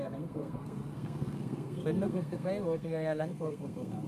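A man speaking Telugu into reporters' microphones, over the steady low rumble of a vehicle engine running close by. The engine is heard most plainly in a pause in his speech about a second in.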